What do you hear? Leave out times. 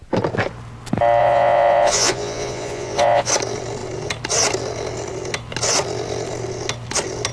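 Telephone being used.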